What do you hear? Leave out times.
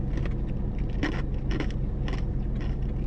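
Ice from a fountain-drink cup being chewed and crunched.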